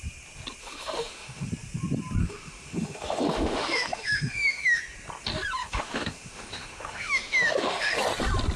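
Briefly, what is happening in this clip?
A hooked carp splashing and thrashing in the shallows as it is reeled in on a baitcasting rod, with irregular sloshes and slaps of water.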